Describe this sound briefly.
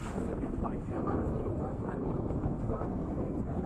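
Wind buffeting the microphone in a steady, loud rumble, with faint voices in the background.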